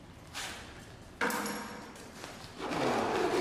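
A plywood box form being taken apart: a sharp knock with a short metallic ping about a second in, then a longer rough scraping near the end as a side panel is pulled away from the fresh concrete.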